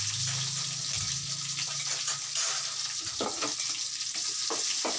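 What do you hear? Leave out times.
Sliced onions sizzling in hot oil in a metal kadai.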